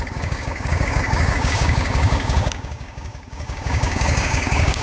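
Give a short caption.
Yamaha XV1700 Road Star's air-cooled V-twin idling evenly, a steady low pulsing beat.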